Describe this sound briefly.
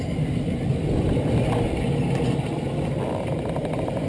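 P-51D Mustang's Packard Merlin V-12 engine running at taxi power as the fighter taxis away, its rumble fading as it moves off.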